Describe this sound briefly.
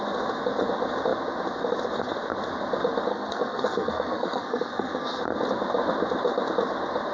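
Alstom Citadis Dualis electric tram-train running between stops, heard from the driver's cab: a steady running noise of the train on the rails, with many small clicks and rattles throughout.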